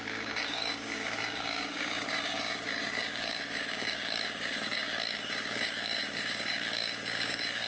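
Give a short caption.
Home-built ironless axial-flux brushless DC motor running on an RC speed controller, a steady whine of several pitches over a rough mechanical rattle.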